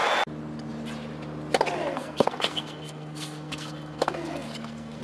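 Tennis racket strings hitting the ball over and over in a rally on a hard court: about six sharp strikes, unevenly spaced, each up to a second or so apart, over a low steady stadium hum.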